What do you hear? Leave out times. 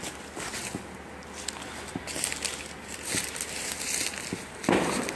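Gunshots.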